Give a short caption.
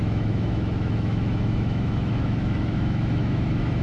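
Harley-Davidson Fat Boy Lo's V-twin engine running steadily under way while riding.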